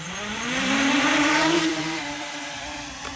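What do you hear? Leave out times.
Six-inch FPV quadcopter taking off.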